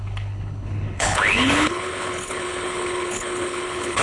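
Electric hand mixer switched on about a second in, its whine rising as the motor speeds up, then running steadily as the beaters whip eggs and sugar in a glass bowl. Near the end it turns loud again and its pitch falls.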